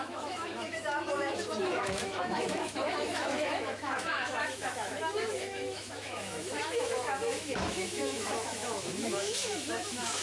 Kornik, imbis/café in front of the castle - busy café
café full with visitors. people making orders, going in and out of the place, clank of cutlery, puff of kitchen machinery.